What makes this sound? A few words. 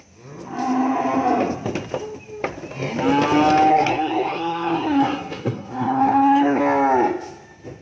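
calf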